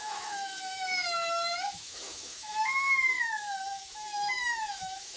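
A young boy crying in three long, high-pitched wails, each bending up and then sliding down.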